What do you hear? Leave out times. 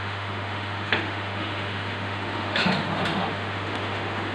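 Fish curry simmering in a pan on a portable gas stove, an even hiss of bubbling over a steady low hum. A few light knocks and clatters sound over it.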